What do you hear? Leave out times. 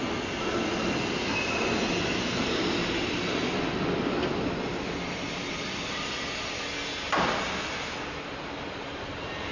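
Gear-driven roll forming machine running steadily as sheet steel feeds through its roller stations.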